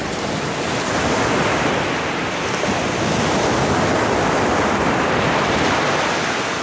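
Soft rushing surf on a meditation background track: a wave swells up over a few seconds and eases back off near the end.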